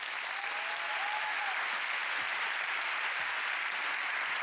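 Audience applauding, building up over the first second and then steady.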